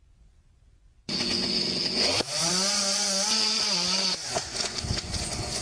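Chainsaw running, cutting in abruptly about a second in. Its engine holds a steady note for about two seconds, then falls away, followed by a few scattered knocks.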